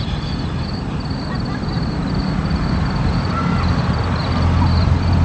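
A car drives past on the road below, its low rumble growing from about halfway through. A faint high chirping pulses a few times a second in the background.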